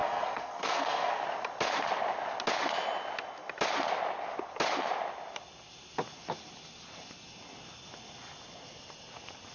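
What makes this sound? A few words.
gunshot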